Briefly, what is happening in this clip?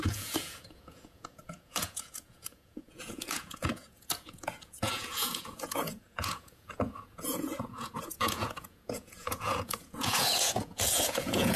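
A small hand-held cutter slicing clear packing tape along the edges of a cardboard box, with tape tearing, in short irregular scratchy strokes.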